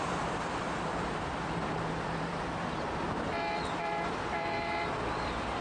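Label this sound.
horn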